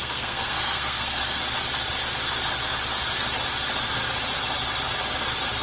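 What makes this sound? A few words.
lathe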